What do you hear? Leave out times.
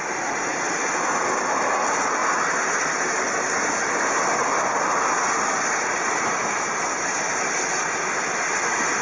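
DR Class 52 steam locomotive moving slowly.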